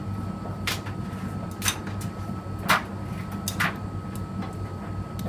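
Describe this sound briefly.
Electrolux front-loading washing machine running a cotton wash cycle, its drum tumbling the laundry.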